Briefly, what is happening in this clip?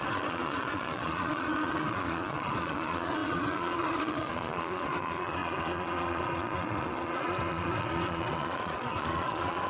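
Sur-Ron electric dirt bike's motor whining while it rides over bumpy grass, its pitch shifting with speed, over a rough rumble of tyres and wind.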